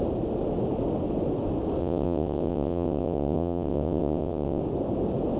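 Airflow over a hang glider in flight buffeting the microphone: a loud, steady, deep wind rumble.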